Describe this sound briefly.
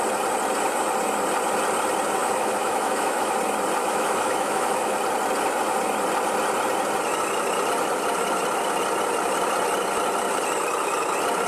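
Tractor engine running steadily at an even speed, with no change in pitch or loudness.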